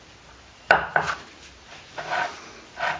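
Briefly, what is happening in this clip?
Aluminium coffee-maker parts handled and set down on a tabletop.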